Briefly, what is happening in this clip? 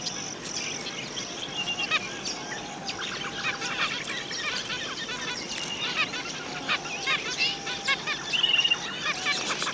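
Zebra finches calling.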